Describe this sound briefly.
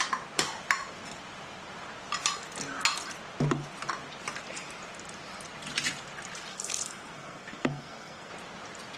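Plastic measuring cup scooping granulated sugar out of a glass jar: scattered scrapes and clicks, and a few light knocks of the cup against the glass.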